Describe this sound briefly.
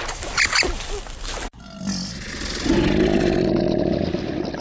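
Capybara clicking and giving short high squeaks.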